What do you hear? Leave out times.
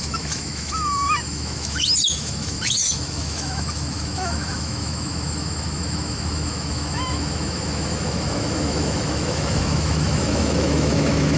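Steady high-pitched insect drone over a low rumble.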